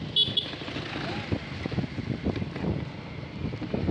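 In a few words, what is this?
vehicle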